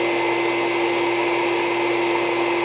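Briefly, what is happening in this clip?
High-power shop vac running steadily on its pressure side, a loud whine over a rush of air, supplying air pressure to a single-acting Lego piston engine.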